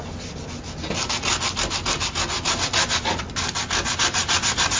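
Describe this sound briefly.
Sandpaper rubbed by hand in quick back-and-forth strokes over an old wooden hand-saw handle, along the grain, taking off loose old finish and paint.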